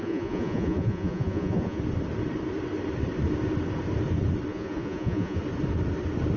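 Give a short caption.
Twin WAG-9 electric locomotives of a loaded freight train passing close by.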